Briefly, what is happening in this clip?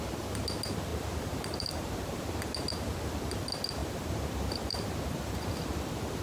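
A small glass jar of blue liquid with a metal screw lid, tapped with fingernails and a thin metal stick.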